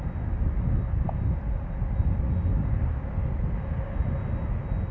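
Boeing 767 jet engines running at low taxi power while the airliner rolls forward, a steady low rumble.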